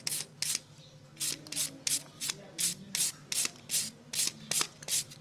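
A carrot grated on a plastic grater with metal shredding blades: rhythmic scraping strokes, about three a second, with a short pause about half a second in.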